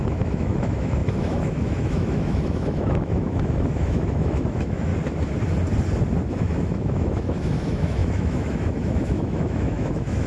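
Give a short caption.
Metre-gauge steam locomotive 99 7240-7 running along the line, heard up close at its front end: a steady, unbroken noise of wheels on rails and running gear.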